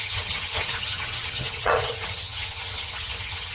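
Sesame-crusted seafood frying in olive oil in a pan, a steady sizzling hiss. A single sharp knock about one and a half seconds in.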